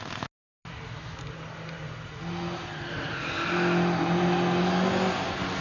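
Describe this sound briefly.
Rally cars driven hard past the spectator one after another, their engines revving, climbing in pitch and dropping back at each gear change, several times over. Abrupt cuts join the passes.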